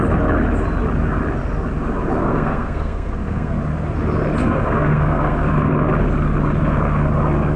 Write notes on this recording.
Comptage des hélicos entre 08h42 et 10h22 sur ce fichier son, soit 1h40 durée: 4 ULM + 1 autogire + 18 hélico tripale + 2 hélicos bipale, soit 23 survols d'aéronef. Parmi les hélicos tripales, 3 de type EC130B4 (similaire H130) et les autres sont des AS350 probablement "B3" Type "Écureuil": les nuisances aériennes se sont intensifié bouffant désormais la seconde partie de la matinée, bien au delà de 9h30 du matin. En janvier février 2020 ça semble un mauvais souvenir, mais c'est par ce qu'il pleut souvent ou que les chinois ont "le rhûme", on n'a pu que constater une dégradation qui a atteint le sommet en novembre 2019, même si les survols font moins de bruit (un peu de précautions tout de même), c'est l'invasion temporelle (ça n'en finit plus) le problème: on n'entend plus la nature, et le carillon est arrêté depuis 2014)... Moins